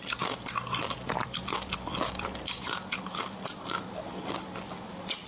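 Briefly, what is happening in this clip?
Close-miked crunching and chewing of small marinated crabs eaten whole, shell and all: rapid crackling clicks of shell breaking between the teeth.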